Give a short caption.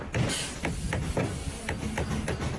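Claw hammer striking nails into the wooden boards of stair formwork.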